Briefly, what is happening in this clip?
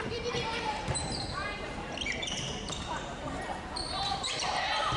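Volleyball rally in a gymnasium: players and spectators calling out and cheering, with the ball being struck and bounding, echoing in the large hall.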